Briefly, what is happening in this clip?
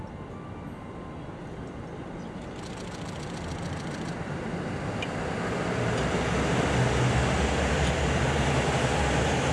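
JR Central KiHa 85 series eight-car diesel multiple unit passing: the rumble of its Cummins diesel engines under the rush of wheels on rails.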